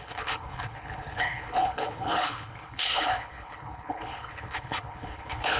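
Slotted spatula stirring chicken soup in a metal wok, scraping and knocking against the pan a few times, with one sharp clack near the end.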